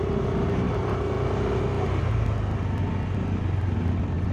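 Yamaha Aerox 155 scooter riding along: its single-cylinder engine runs at a steady pace under wind and road noise, with a steady higher hum that cuts out about two seconds in.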